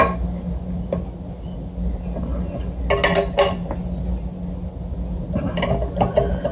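Hex key clinking against screw heads and the aluminum starter bracket as the screws are tightened: a few separate metal clicks, a short cluster about halfway through, and a run of light ticks near the end, over a faint steady hum.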